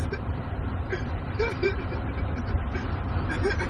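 Steady low rumble of engine and road noise inside a car's cabin, recorded on a phone, with faint voices and a short laugh about one and a half seconds in.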